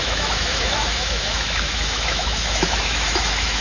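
Small waves lapping gently on a sandy lakeshore, a steady wash of water with a low rumble underneath.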